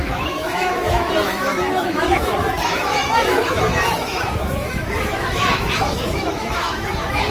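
A crowd of children talking and calling out over one another, many voices overlapping without a break.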